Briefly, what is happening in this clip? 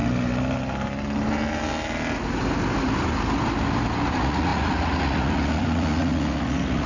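Road traffic passing close by.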